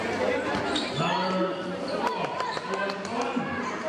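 Basketball game play: a ball bouncing with a few sharp impacts on a concrete court, over voices of players and spectators.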